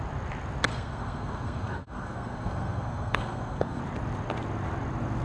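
Several short sharp cracks or impacts a second or more apart, the loudest about half a second in, over a steady low background rumble.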